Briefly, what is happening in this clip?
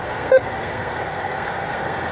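Handheld amateur radio receiving a cross-band repeater link.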